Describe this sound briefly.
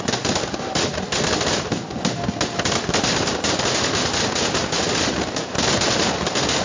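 Firecrackers packed inside a burning Dussehra Ravana effigy going off in a dense, rapid crackle of bangs.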